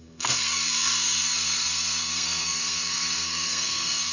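Ihagee Exakta Varex VX camera shutter fires with a click about half a second in. Its clockwork slow-speed mechanism then whirs steadily, timing a 5-second exposure, which the owner thinks runs a little long because the 70-year-old mechanism has lost some oomph.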